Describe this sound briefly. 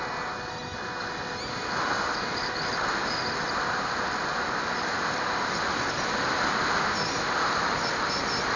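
Bixler RC plane's electric pusher motor heard from the onboard camera: a steady whine with a few fixed tones, over a constant rush of air across the airframe.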